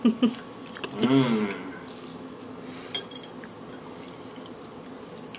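A fork clinks against a dinner plate a few times in a quiet room, with short voice sounds in the first second and a half.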